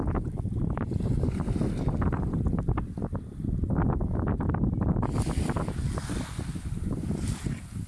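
Wind buffeting the microphone throughout, a heavy rumble with gusty crackle. From about five seconds in, a brighter hiss of small waves washing up the sand lasts a couple of seconds.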